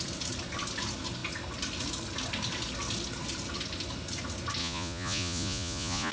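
Kitchen tap running into a stainless steel sink while small fermenter spigot parts are rinsed under the stream, with small splashes and knocks. A brief, louder noise comes near the end.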